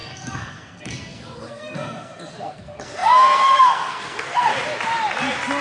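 Basketball shoes squeaking on a hardwood gym floor amid scattered voices, then, about three seconds in, a sudden loud burst of spectators cheering and shouting, led by one long high yell, that carries on to the end.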